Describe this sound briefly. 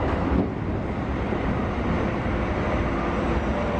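Keikyu New 1000 series electric train running, a steady rumble of wheels on rail heard from inside the passenger car.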